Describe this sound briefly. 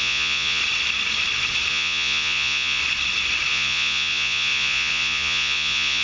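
Steady in-flight noise of a light aircraft heard from a camera mounted on its wing: a loud, even rush of airflow over the camera with the aircraft's drone underneath.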